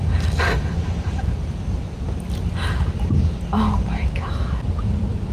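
Hushed whispering: a few short, breathy whispers without voiced pitch, over a low steady rumble.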